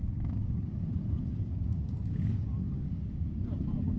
Satzvey, Bahnübergang, Rockertreffen
samstag, 5.7.2008, 14:20
treffen des rockerclubs Gremium MC in satzvey, strasse gesperrt, ca. 1500 motorräder, mitglieder des clubs unterhalten sich mit polizisten am bahnübergang, zug fährt vorbei.